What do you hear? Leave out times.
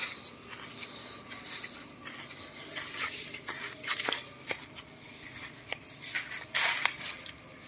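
Irregular crunching and scraping of footsteps on dry leaves and sandy dirt.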